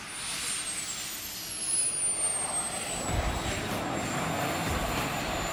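RC model jet's gas turbine running: a high turbine whine falls in pitch over about two seconds and then holds, over a roar that grows louder from about two and a half seconds in.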